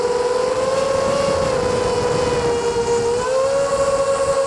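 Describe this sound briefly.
FPV quadcopter's electric motors and propellers whining steadily.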